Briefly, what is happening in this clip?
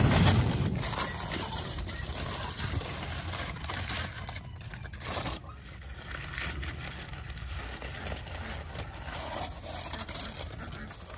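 Aluminium foil and baking paper crinkling and rustling as they are pulled open and peeled back from a tandoor-baked salmon.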